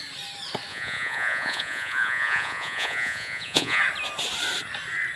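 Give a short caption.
Crows cawing, many short calls overlapping throughout.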